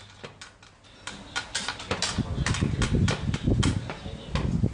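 Scattered light clicks, then from about two seconds in a run of low thumps and rumbles of things being handled on a tabletop, over a steady fan hum.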